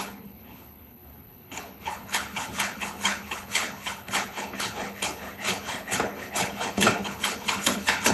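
A bench plane run on its side along a mitre shooting board, shaving end grain off walnut frame pieces, with a short scrape at each pass. After one stroke and a brief pause near the start, the strokes come quickly, a few a second.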